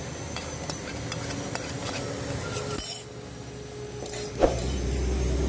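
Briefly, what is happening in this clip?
Metal spoon clinking and scraping against a steel tumbler as beaten egg mixture is poured into a frying pan.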